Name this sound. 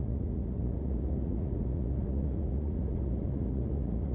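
aircraft engine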